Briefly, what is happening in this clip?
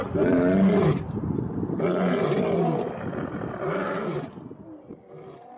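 Tiger roaring: about four long, rough roars in a row.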